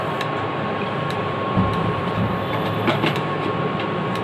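Induction cooktop running with a steady fan-like hiss and a thin steady whine while a little oil heats in an empty kadai, with a few faint crackles a little after three seconds.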